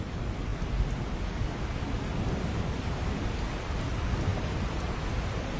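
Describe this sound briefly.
Thunderstorm: steady heavy rain with low rolling thunder.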